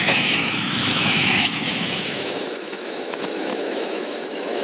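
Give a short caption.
Oxy-fuel cutting torch hissing steadily as it burns through rusty steel, throwing sparks.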